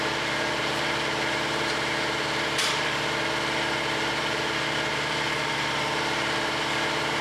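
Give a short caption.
Motor of a powered sheet-metal brake running with a steady hum.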